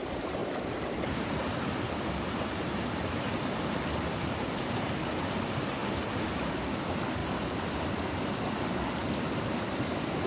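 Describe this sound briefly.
Fast mountain river running over boulders in shallow rapids, white water churning in a steady, even rush.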